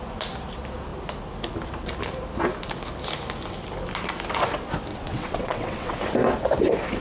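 Hands handling a pack of 12x12 cardstock: scattered rustles and small clicks of stiff paper sheets being lifted and turned, with a few louder rustles about six to six and a half seconds in and again near the end.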